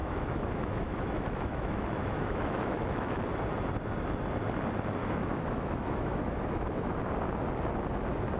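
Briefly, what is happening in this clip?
Onboard sound of a Skywalker 1900 electric RC motor glider in flight: a steady rush of wind over the airframe and microphone, mixed with the drone of its electric motor and propeller.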